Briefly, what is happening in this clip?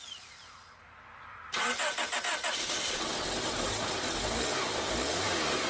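Honda Accord F22B1 2.2-litre four-cylinder being started after a head gasket replacement.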